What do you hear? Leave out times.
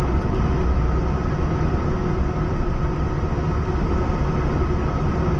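Airbus A320 cockpit noise as the airliner rolls along the ground after landing: a steady low rumble with a steady whine running through it.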